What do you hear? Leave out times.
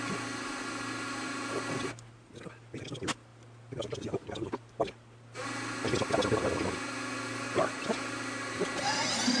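Vertical milling machine spindle running with an edge finder, a steady whine with several tones.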